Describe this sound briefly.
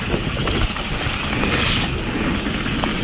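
Santa Cruz Heckler mountain bike riding fast down a rough, wet trail: a steady rush of wind on the microphone over the rumble of tyres on gravel and mud, with frequent sharp rattles and knocks from the bike over bumps.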